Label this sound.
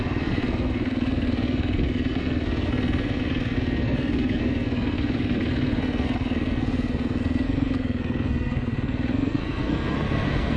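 motorcycle engine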